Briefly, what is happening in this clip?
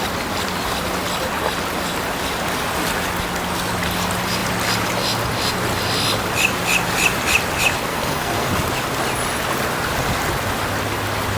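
Boat engines running through the inlet over steady surf and wind noise.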